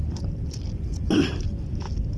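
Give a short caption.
Three brief vocal sounds from a person, one of them like a cough, over a steady low background hum.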